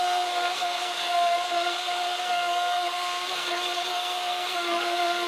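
Plunge router running steadily with a 1/2-inch straight bit, cutting a shallow dado in melamine-faced birch plywood: a steady high motor whine with a faint dip in pitch here and there as the bit works through the cut.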